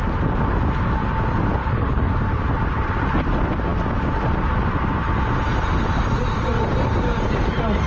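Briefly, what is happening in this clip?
Steady wind rushing over the microphone of a camera riding on a racing bicycle at about 20 to 30 mph.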